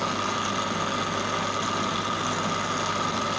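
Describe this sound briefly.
Aquarium pump running with a steady low hum over a constant hiss of bubbling water, unchanging throughout.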